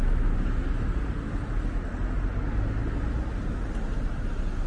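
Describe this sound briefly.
Road traffic in a town street.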